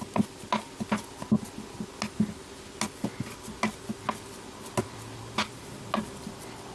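Metal bench scraper chopping logs of dough into pieces, its blade striking the countertop in faint, sharp taps at an uneven pace of about two a second.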